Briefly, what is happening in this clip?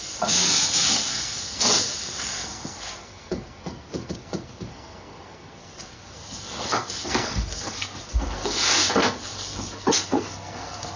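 Paint spray gun hissing as its trigger is pulled and released.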